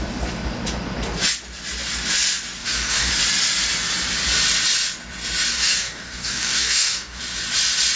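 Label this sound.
smoke alarm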